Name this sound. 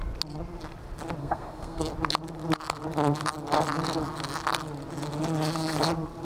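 bees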